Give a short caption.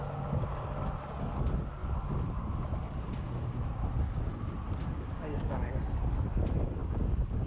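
Wind buffeting the microphone while a Penn spinning reel is cranked under load, reeling in a hooked stingray.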